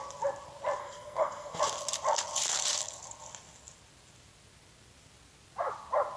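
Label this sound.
dog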